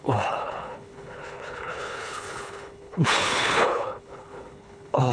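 A man gasping and blowing air out hard through his mouth, with three short groans that fall in pitch and a long breath of air sucked in between. He is reacting to the burn of a very hot chili pepper he has just eaten.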